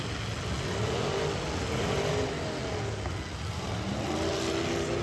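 Several demolition derby cars' engines revving hard over a steady low rumble, their pitch rising and falling as the drivers gun them around the arena.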